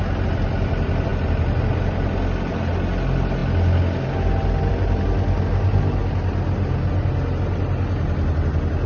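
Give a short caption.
Engine of a passenger boat running steadily as it crosses the lake, a constant low drone with a hiss of noise over it.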